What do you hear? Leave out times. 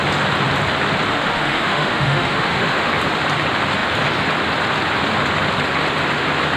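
Rain falling steadily.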